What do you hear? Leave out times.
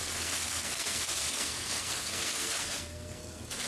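Thin clear plastic bag crinkling and rustling as it is pulled and bunched by hand around a heavy object.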